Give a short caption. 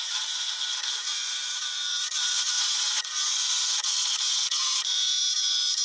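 Turning tool cutting the rim of a large, very hard Scottish elm platter spinning on a wood lathe: a steady, harsh scraping hiss as shavings come off.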